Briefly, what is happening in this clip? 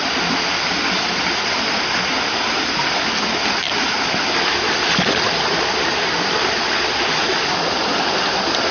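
Steady running water of a shallow stream, with a few sharp clicks and taps from bamboo sticks and line being handled.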